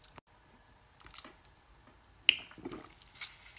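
Close mouth sounds of biting into a jelly fruit candy: faint soft squishing, with a sharp click about two and a half seconds in.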